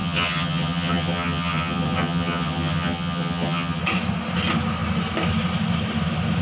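A spatula stirring and scraping thick masala paste around a nonstick kadai as the paste fries in oil, with a few soft scrapes against the pan.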